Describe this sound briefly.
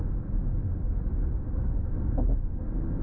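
Steady road noise inside a car cabin at freeway speed: a low rumble of tyres and engine that holds even throughout.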